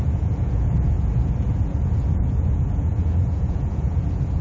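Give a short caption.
Steady low rumble of an ITX-Saemaeul electric multiple-unit train running at speed, heard from inside the passenger car.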